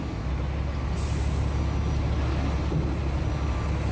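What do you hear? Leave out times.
Steady low rumble of heavy diesel machinery and trucks running on a construction site.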